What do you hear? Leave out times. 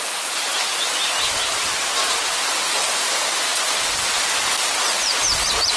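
Steady gentle rain falling and dripping.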